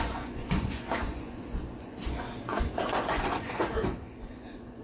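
Cooked shellfish shell being cracked and peeled apart by hand, a run of scattered small clicks and crackles that thins out near the end.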